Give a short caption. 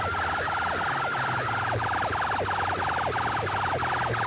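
Stacked DJ sound-box loudspeakers blasting a wavering siren-like tone over a repeating heavy bass line.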